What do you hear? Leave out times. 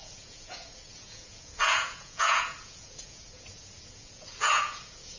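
A dog barking several times, mostly short barks in pairs, with a few sharp clicks or knocks in between.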